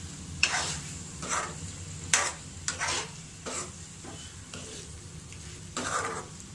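Steel spoon stirring and scraping vegetable pieces and a thick ground spice paste around a nonstick kadai, in separate strokes roughly once a second with a short pause about halfway.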